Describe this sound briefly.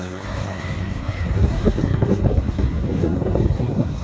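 Go-kart engine running at changing speed as the kart drifts in circles.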